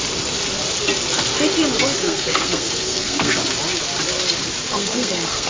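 Battered jeon pieces sizzling steadily in oil in a frying pan, with a few light taps and scrapes of a silicone spatula turning them.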